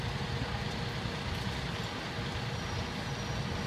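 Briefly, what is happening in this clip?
A double-decker diesel coach idling steadily with a low, even rumble.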